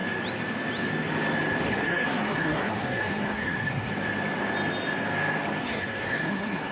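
Steady distant drone of a formation of Bell 212 and Bell 412 helicopters flying overhead, with a thin continuous whine over a low hum. Short, high bird chirps recur above it.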